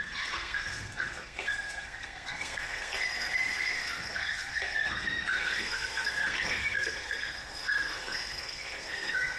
between natura morta and laterna magica - between natura morta and lanterna magica
April 12th, 9pm TOTAL artspace, Lenaustr.5
Seiji Morimoto & Francesco Cavaliere
expect a different setting
in fact the space will be dressed up a bit in order to achieve
something ... between natura morta and lanterna magica.
Berlin, Germany